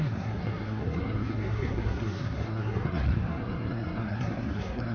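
Distant city traffic: a steady low hum and rushing noise, with a brief low thump about three seconds in.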